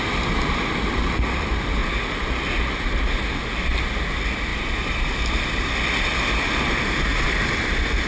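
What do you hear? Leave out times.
Surf washing in and out around the feet.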